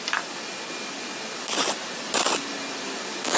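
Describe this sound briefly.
Wire-feed welder tack-welding a corner of a steel box-section frame.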